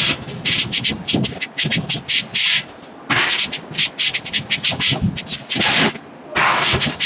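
Power forging hammer striking a red-hot iron block, in several runs of quick blows separated by short pauses.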